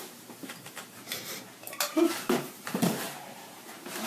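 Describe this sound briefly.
Scattered knocks and clatters of household handling as a cardboard box is picked up and carried off, with footsteps.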